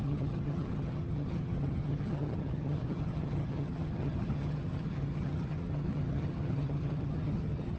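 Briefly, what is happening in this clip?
BMW motorcycle ridden at steady road speed: a constant loud rush of wind over the microphone mixed with the engine's low drone.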